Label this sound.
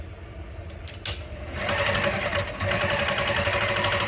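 sewing machine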